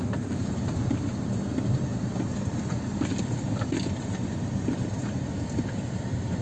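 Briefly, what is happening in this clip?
Steady low rumble of a car driving slowly over a dirt track, heard from inside the cabin: engine and tyre noise, with a few faint ticks and rattles.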